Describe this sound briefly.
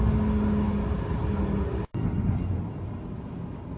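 Running noise inside a moving tram.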